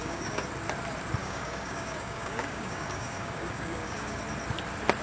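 Steady rushing outdoor background noise with scattered sharp ticks, the loudest about four and a half seconds in, and a faint high chirp repeating in the distance.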